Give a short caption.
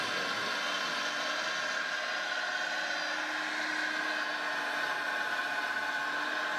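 Radio-controlled model excavator's electric drive and pump whining steadily as it digs and swings.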